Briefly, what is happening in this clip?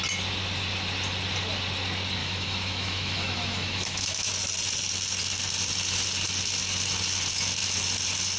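Electric arc welding on a steel roller: a steady low machine hum throughout.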